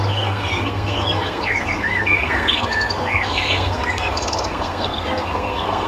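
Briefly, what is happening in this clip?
Small wild birds singing and chirping in a busy chorus, many short quick phrases overlapping, over a steady outdoor background hiss.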